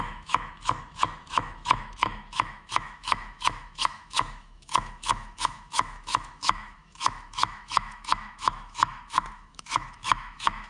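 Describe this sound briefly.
Chef's knife cutting a raw potato on a wooden chopping board, each stroke ending in a knock of the blade on the board.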